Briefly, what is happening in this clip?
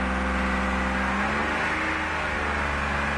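BMW E46 3 Series inline-six engine idling.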